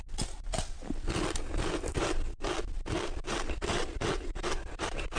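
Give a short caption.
Close-miked crunching of matcha-coated ice being bitten and chewed: a dense, unbroken run of sharp cracks and crackles, along with chopsticks scraping and digging into the frozen ice in the tray.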